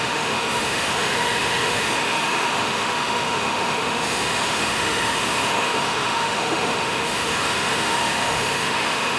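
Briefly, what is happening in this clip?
Sawmill band saw running with a steady whine while its blade cuts lengthwise through a log.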